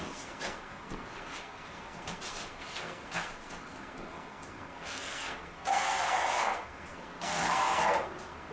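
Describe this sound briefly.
Black marker pen drawing lines on a wall-mounted drawing surface.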